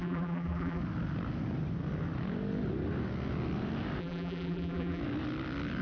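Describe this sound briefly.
Racing engines running hard, their pitch rising and falling with the throttle the whole time.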